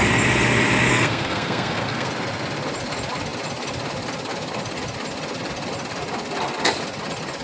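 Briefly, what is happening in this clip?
Light box truck passing close, its engine running with a hard knocking beat over tyre noise.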